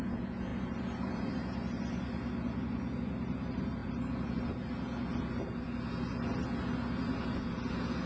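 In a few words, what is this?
boat engine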